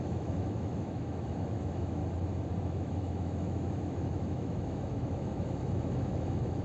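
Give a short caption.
Steady drone of a Scania R500 truck cruising at motorway speed, its engine and tyre-on-road noise heard from inside the cab as a low, even rumble.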